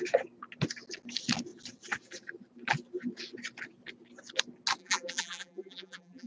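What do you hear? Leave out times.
Trading cards being handled: cards slid off a stack and slipped into soft plastic sleeves, a run of irregular light scratches, clicks and crinkles. A faint steady low hum runs underneath.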